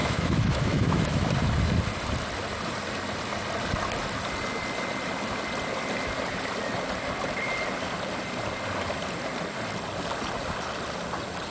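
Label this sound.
water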